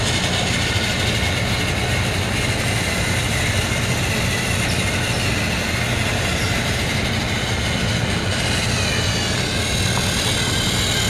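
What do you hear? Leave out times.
Battery-operated Thomas & Friends TrackMaster toy train running on plastic track, its small electric motor and gears whirring steadily.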